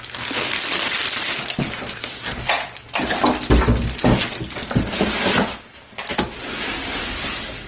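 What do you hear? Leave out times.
Unboxing sounds: a cardboard shipping box being opened and plastic packaging crinkling and rustling as parts are pulled out, with irregular crackles and a few dull knocks of cardboard.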